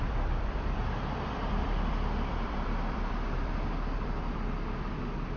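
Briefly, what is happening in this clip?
City street traffic: a steady wash of passing car and bus engines and tyre noise.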